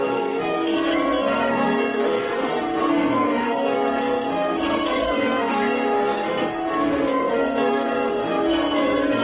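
A ring of six church bells being rung full-circle in change ringing, heard from the ringing room below. The bells strike one after another in a steady, even rhythm, their tones overlapping and ringing on.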